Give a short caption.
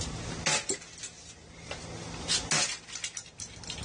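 Claw hammer striking a plastic remote control truck on a concrete floor.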